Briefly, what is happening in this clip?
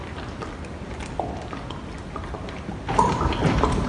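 Water being chugged from an upended plastic bottle.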